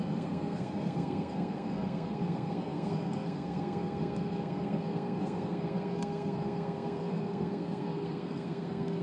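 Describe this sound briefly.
Airbus A320 cabin noise during the landing roll: a steady jet engine hum over a low, even rolling rumble.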